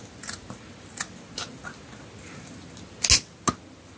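Steel scissors trimming the protruding edge of a freshly glued leather insole in a sandal. A few faint clicks of the blades come first, then one loud, sharp snip a little over three seconds in, with a lighter snip just after.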